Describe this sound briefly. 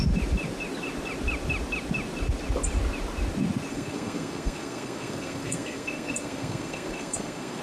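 Outdoor wilderness ambience: a steady background hiss with a high, rapid trill that keeps repeating, typical of a small bird.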